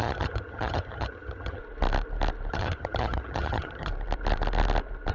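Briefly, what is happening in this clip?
Bicycle ride heard through a camera mounted on the bike: a constant stream of rattles and knocks as the bike jolts along the path, over a steady low rumble.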